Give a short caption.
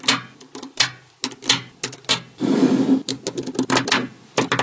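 Small magnetic balls clicking and snapping together in quick, irregular clicks as rows are laid down and pressed into place.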